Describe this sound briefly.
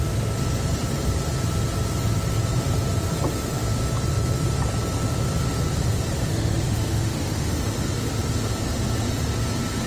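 Homemade belt sander driven by a salvaged washing-machine motor through a V-belt and pulleys, running steadily: a continuous hum and rush of machine noise with a faint steady high whine.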